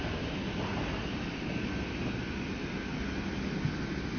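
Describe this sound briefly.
Steady mechanical drone: a low hum under an even rush of noise, with no breaks.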